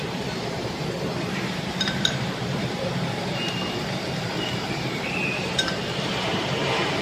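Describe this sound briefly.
Four sharp, ringing clinks.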